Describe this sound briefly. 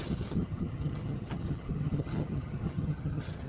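Thin plastic shopping bag rustling and crinkling as it is handled and set over an air purifier's outlet, with the purifier's fan running steadily underneath.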